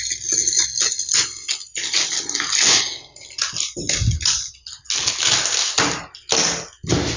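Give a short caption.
Clear plastic bag crinkling and crackling as a hamster water bottle is unwrapped from it.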